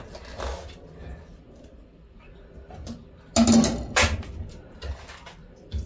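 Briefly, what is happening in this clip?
Crisp snapping and tearing of outer leaves being pulled off a head of green cabbage by hand, in irregular crackles and rustles.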